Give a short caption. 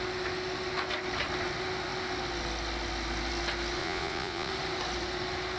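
Caterpillar 312B excavator's diesel engine running with a steady, slightly wavering whine, with a few sharp cracks of wood.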